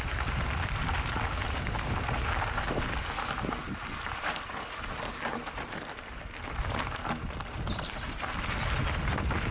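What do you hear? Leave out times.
Wind buffeting a helmet-mounted GoPro 8 as a mountain bike rides a dirt trail, with the tyres rolling and scattered clicks and rattles from the bike over the ground.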